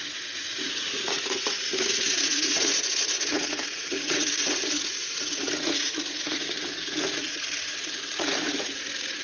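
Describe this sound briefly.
Two HEXBUG BattleBots toy robots driving and shoving each other. Their small geared electric motors keep up a steady whir, with frequent sharp plastic clicks and clacks as the bots bump together and knock against the arena's wooden floor and walls.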